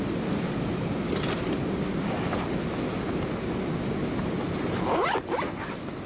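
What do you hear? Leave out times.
Propane camp burner running with a steady roar under a stainless steel coffee brewer heating water.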